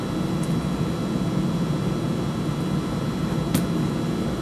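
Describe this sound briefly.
Hand-stitching a leather sheath: three faint sharp clicks as the needles and leather are handled, over a steady low hum of room noise.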